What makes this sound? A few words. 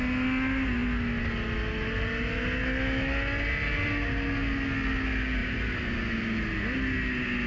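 motorcycle engine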